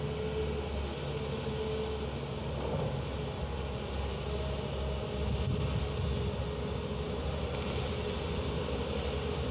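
Tata Hitachi hydraulic excavators' diesel engines working as they dig and load coal into a Volvo mining tipper: a steady drone with a faint held whine.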